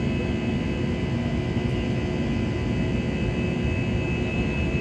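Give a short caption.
Jet airliner engines heard from inside the passenger cabin during the climb after takeoff.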